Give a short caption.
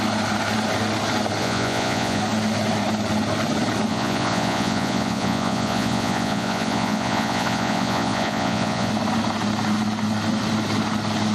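Westland Sea King helicopter hovering, its rotor and twin turbines making a loud, steady noise with a constant low hum.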